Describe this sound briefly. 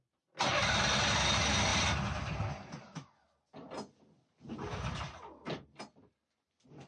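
Polaris Indy 488 snowmobile's two-stroke engine being pull-started.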